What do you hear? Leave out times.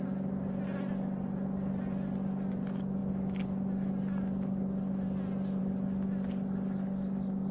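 A steady low hum that holds one pitch throughout, over a faint high hiss, with a few faint scattered clicks.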